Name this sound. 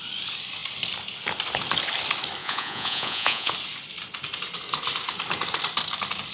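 RC car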